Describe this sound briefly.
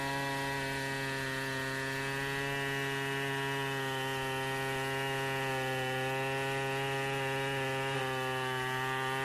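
Stihl 070 two-stroke chainsaw held at full throttle while ripping lengthwise through a log in a freehand milling cut. The engine note stays steady under load, sagging slightly in pitch now and then as the chain bites harder into the wood.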